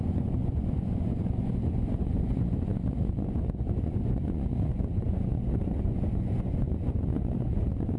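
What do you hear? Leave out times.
Motorcycle riding at freeway speed, recorded from the bike: a steady engine note under loud wind rush.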